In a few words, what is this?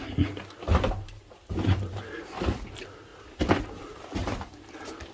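footsteps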